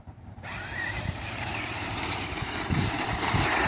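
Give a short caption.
A 4WD radio-controlled truck tearing across sandy dirt, its motor running at speed with a high-pitched whine.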